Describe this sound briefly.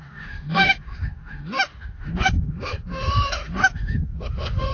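Canada goose calls blown in a fast, overlapping run of honks and clucks, calling to geese in the air.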